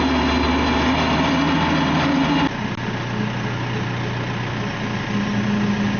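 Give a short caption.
Kioti RX7320 tractor's diesel engine running steadily under load while pulling a tillage implement. Heard close up from beside the front wheel.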